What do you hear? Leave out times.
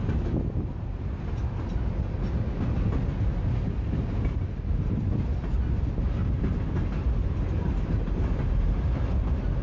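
Tropicana juice train's insulated boxcars rolling past close by: a steady rumble of wheels on rail, with the clickety-clack of wheels crossing rail joints.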